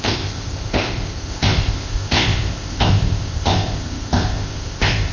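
Boots of the flag guard marching across a hard stone floor as the national flag is carried off: evenly spaced footfalls, about three steps every two seconds, starting about half a second in and growing louder.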